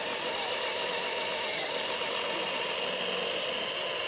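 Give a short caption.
Scale RC crawler truck's electric motor and gearbox whining steadily as it drives through muddy water.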